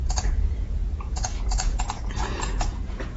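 Irregular, scattered clicks of a computer mouse and keyboard, a dozen or so, over a low steady hum.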